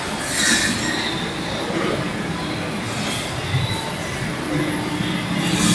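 Rotary kiln plant running: a loud, steady mechanical noise with faint steady whines over it, and a brief hiss about half a second in.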